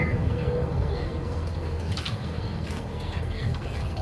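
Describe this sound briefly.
Water poured from a plastic cup into a car radiator's filler neck, refilling the radiator with clean water to flush out old, dirty coolant.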